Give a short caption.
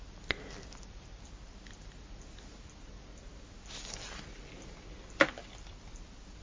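A woman whispering softly.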